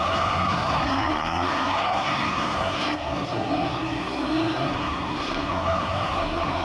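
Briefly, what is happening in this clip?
Handheld electric planer running and cutting along the edge of a wooden door panel, its motor whine dipping and rising in pitch again and again.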